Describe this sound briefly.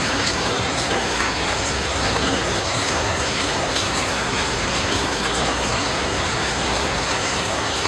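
Steady rain falling on leaves and foliage, with individual drops ticking close by.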